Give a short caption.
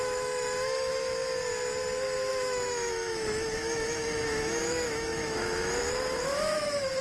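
Brushless motors and propellers of an FPV quadcopter, picked up by its onboard camera.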